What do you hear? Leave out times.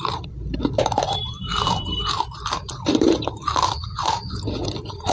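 Close-miked chewing of a spoonful of soft brown food, with frequent sharp crunches and mouth clicks.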